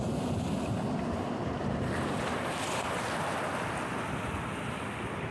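Surf washing over a rocky shoreline, with wind buffeting the microphone; a louder rush of water swells about one and a half seconds in and dies away.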